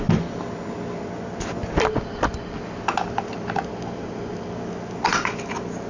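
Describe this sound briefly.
Irregular sharp clicks and knocks of a polymer Magpul MOE pistol grip and AR-15 rifle being handled as the grip's snap-in storage cap is worked open.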